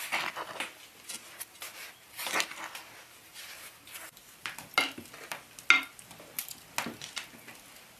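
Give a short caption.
Eggs being cracked and handled over earthenware bowls, with a spoon clinking against the ceramic. The sound is a long series of irregular sharp clicks and knocks, some with a short ring.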